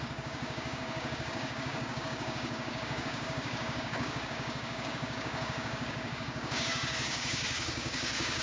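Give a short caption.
Homemade engine-driven circular saw running steadily, the engine's even beat heard throughout.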